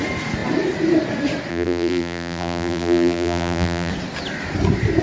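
A flock of domestic Gola pigeons cooing, several birds overlapping in repeated low calls.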